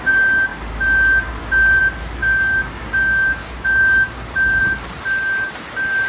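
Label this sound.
reversing alarm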